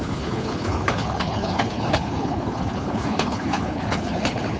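Miniature park train's carriages rolling past close by: a steady low rumble with wheels clicking over the rail joints a few times a second.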